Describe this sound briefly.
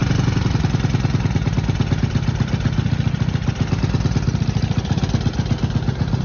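Motorcycle engine running steadily with a fast, even beat, just started off a portable jump starter clamped to its battery.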